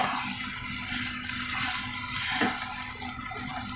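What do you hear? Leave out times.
Silicone spatula stirring thick chickpea curry in a nonstick pan: soft, irregular scrapes and squelches as the mix is turned, over a faint steady hiss.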